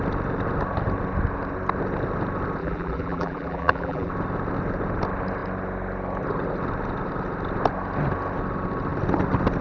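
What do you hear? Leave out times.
Atlas 80V battery-powered self-propelled lawn mower running steadily while cutting grass: a constant electric motor and blade hum with scattered sharp ticks.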